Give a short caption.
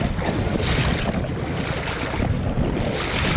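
Fast-flowing river water rushing loudly around a wading angler, a steady hiss that swells and fades, with wind buffeting the camera's built-in microphone.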